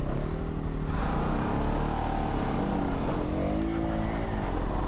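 Bajaj motorcycle's single-cylinder engine running under load while climbing a rocky dirt trail, its pitch rising and falling as the throttle is worked.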